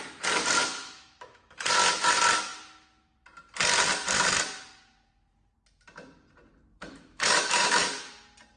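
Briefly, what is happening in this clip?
Cordless impact wrench running bolts on the clutch pressure plate of an air-cooled VW Beetle engine, in about a dozen short bursts with pauses between as it moves from bolt to bolt.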